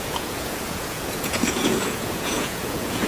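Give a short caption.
Crisp crunching as a Lotte Pie no Mi, a flaky puff-pastry chocolate snack, is bitten into and chewed.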